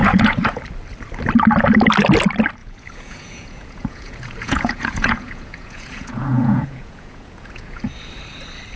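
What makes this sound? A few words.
water splashing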